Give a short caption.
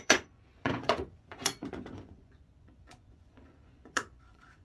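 Small hammer tapping on the metal of a Lewin combination plane to drive out its steel fence shafts, which are stuck fast.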